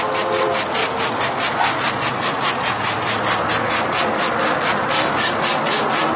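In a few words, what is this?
spray bottle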